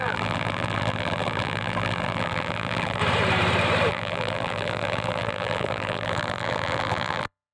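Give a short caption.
Small engine of a walk-behind power tiller running steadily as it churns a flooded paddy field.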